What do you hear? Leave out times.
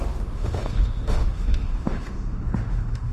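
Footsteps across a short, dry lawn: an irregular run of soft steps over a low steady rumble.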